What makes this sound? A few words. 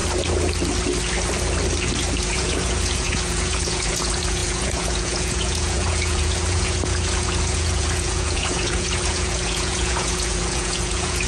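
rain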